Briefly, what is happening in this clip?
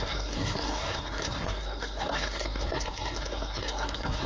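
Beef and pumpkin curry bubbling as it simmers in a large pot.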